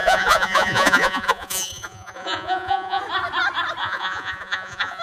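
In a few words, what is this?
laughter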